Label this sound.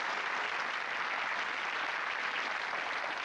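applause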